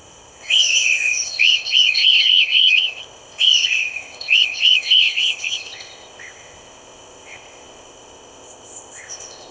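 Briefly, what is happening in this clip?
A falcon calling.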